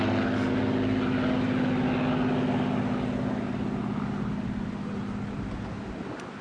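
Supermarine Spitfire's propeller piston engine running steadily in flight, dipping briefly in loudness about six and a half seconds in and then coming back.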